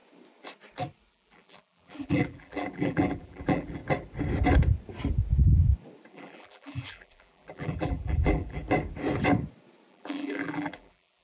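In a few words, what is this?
pen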